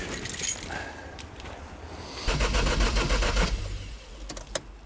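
Keys jangle and click at the ignition, then the MG TF's engine cranks on the starter for about a second without catching. It is not firing, which the owner suspects could be the faulty ignition coils.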